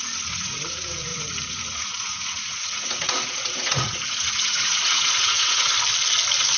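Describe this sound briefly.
Tomato pieces frying in hot oil in a wok.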